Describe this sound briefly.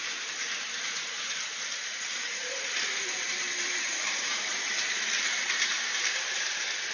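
Battery-powered Plarail toy train running on plastic track: a steady, high rattling whir from its small motor and gears that slowly swells and fades.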